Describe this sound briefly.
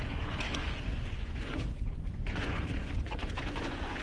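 Wind buffeting the action camera's microphone as a hardtail mountain bike descends a dirt trail at speed, mixed with tyre and frame rattle.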